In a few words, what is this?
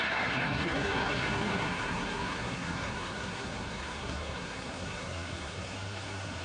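train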